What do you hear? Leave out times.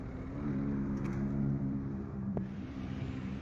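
Steady street traffic noise with indistinct voices in the background.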